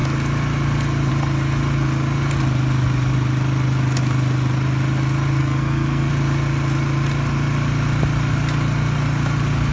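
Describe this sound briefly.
Polaris Sportsman 570 ATV's single-cylinder engine running steadily at low trail speed, an even, unchanging drone.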